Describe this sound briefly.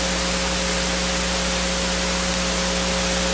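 Steady electrical hum of several held low tones over a faint hiss.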